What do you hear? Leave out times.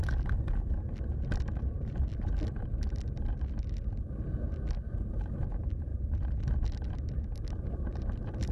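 Mountain bike riding over a rough gravel dirt track: a constant low rumble of tyres and wind buffeting the microphone, with frequent sharp clicks and rattles from the bike over bumps.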